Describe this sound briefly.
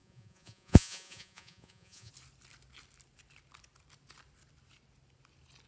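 A clear plastic piping bag crinkling and rustling as hands squeeze and peel it off blue slime.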